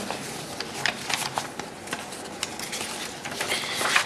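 Scattered small clicks and rustles over quiet room tone in a large hall.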